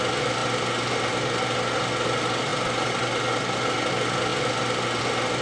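Steady whirr of a small motor running, with constant humming tones that do not change.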